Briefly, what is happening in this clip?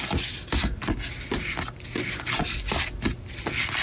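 1986 Topps cardboard baseball cards being flipped one at a time off a pack's stack.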